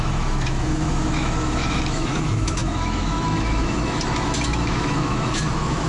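John Deere 6920S tractor's six-cylinder diesel engine running steadily under load, heard from inside the cab while it pulls a power harrow and seed drill. A few sharp clicks and rattles come through in the middle.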